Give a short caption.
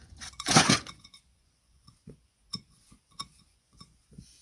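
Loose metal screws, washers and bolts clinking and rattling as a hand pulls open a plastic parts drawer and rummages through it, in irregular clattering bursts.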